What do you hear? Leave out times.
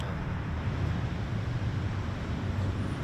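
Steady low rumble of road traffic, with no single vehicle standing out.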